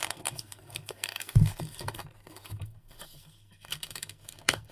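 Cardboard toy packaging and its plastic tray being handled: scattered rustles, scrapes and small clicks, with one dull thump about one and a half seconds in.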